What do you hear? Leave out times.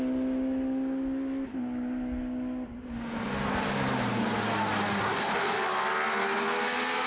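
Hillclimb race cars at full throttle, one after another, starting with a Ford Escort race car.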